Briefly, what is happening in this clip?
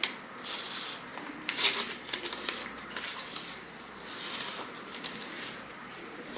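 Paper strip crackling and rustling as it is handled and twisted into a loop.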